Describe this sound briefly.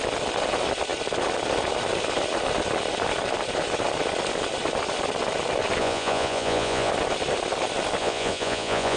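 Pen and pencil scratching on grid paper: a steady, dense scratching with fine crackles throughout.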